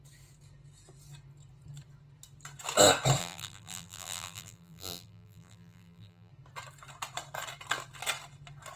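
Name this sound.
foil tray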